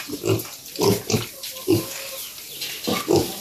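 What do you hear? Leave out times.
A group of white piglets grunting.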